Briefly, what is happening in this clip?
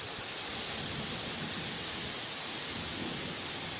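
Heavy rain and floodwater running along a street, heard as a steady hiss of water.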